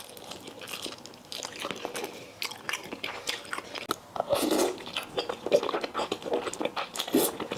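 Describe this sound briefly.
Close-up eating sounds of a person slurping thick potato noodles and chewing, with wet, clicky mouth noises throughout and a few louder bursts along the way.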